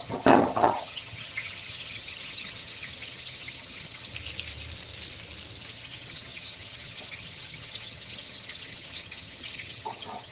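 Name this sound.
frying pan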